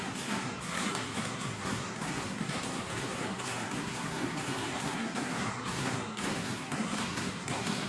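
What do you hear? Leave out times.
Basketballs bouncing continuously on a court, many thumps overlapping, with indistinct voices mixed in.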